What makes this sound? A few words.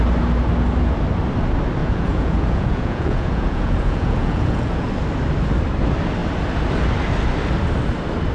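outdoor ambience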